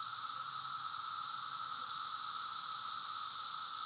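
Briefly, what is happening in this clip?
Chorus of Magicicada septendecula periodical cicadas, a sound likened to the flying saucers of 1950s science-fiction films.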